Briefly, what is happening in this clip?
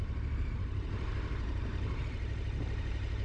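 KTM 1290 Super Adventure R's V-twin engine running steadily at idle and low speed, a constant low engine note with no change in revs.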